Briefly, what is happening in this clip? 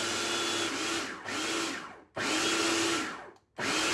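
Food processor motor running steadily, grinding a thick chickpea falafel mixture.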